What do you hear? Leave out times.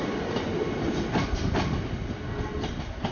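TransPennine Express Hitachi multiple unit running close past along the platform, with rumbling wheel and rail noise.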